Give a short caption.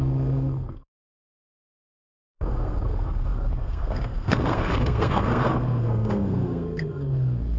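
Vehicle engine and road noise in two short clips: first a steady engine note that stops abruptly.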